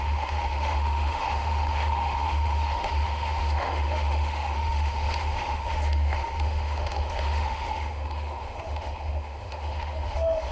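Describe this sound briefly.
Mountain bike riding over a gravel trail: tyres running on gravel and the bike rattling, with scattered clicks and knocks over a steady low rumble on the camera's microphone.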